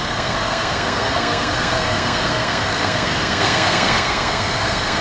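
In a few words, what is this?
hand tools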